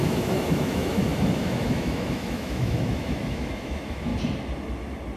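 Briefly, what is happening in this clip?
Seoul Subway Line 8 electric train pulling out of the station. Its inverter and traction motors whine in several tones that rise steadily in pitch as it accelerates.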